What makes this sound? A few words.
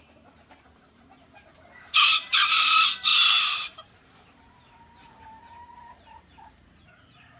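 rooster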